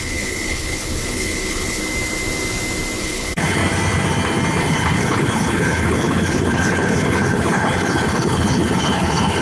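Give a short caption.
Helicopter turbine and rotor noise heard from aboard a firefighting helicopter carrying a water bucket: a steady drone with a high whine.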